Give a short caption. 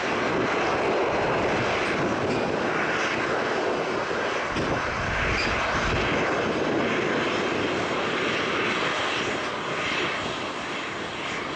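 Boeing 737-800's CFM56-7B jet engines running at taxi power, a steady loud rush, as the airliner turns onto the runway and rolls slowly along it.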